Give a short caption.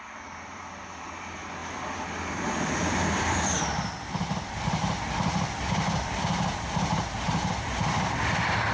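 InterCity 125 high-speed train running through at speed, its power car with a Paxman VP185 engine giving a high whine that drops sharply in pitch as it passes.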